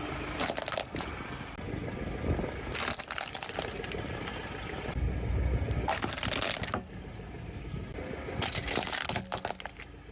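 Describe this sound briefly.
Hard plastic toy excavator cracking and snapping as a car tyre rolls onto it and crushes it: a dozen or so sharp cracks spread through, some in quick pairs.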